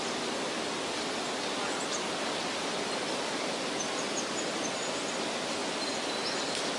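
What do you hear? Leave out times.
Steady, even hiss of outdoor ambience, with a few faint, short high chirps.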